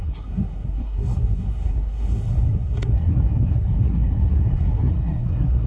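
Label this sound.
vehicle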